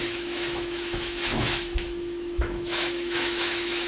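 Kitchen tidying out of sight: plastic bags rustling, with a louder rustle about one and a half seconds in and a couple of soft knocks just after, over a steady low hum.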